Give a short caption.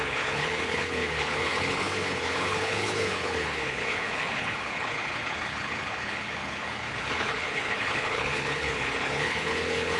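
Diesel engine of a GAZ Gazelle minibus, a Cummins ISF2.8 four-cylinder turbodiesel, revved up and back down to idle again and again. It runs smoothly and sounds healthy.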